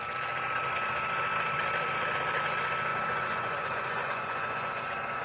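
Electric fishing-line spooling machine winding line onto a Van Staal spinning reel, its motor running with a steady whine that starts to drop in pitch near the end as it slows.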